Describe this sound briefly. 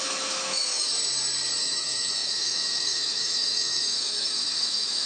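Small router on a homemade lathe copying attachment, milling a spinning wooden blank down to a cylinder on a Corvette 71 mini wood lathe.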